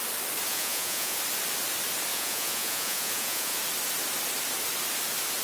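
Steady static hiss, flat and unchanging and brighter in the highs; it starts abruptly at the very beginning.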